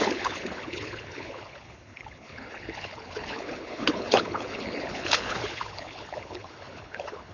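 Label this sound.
waves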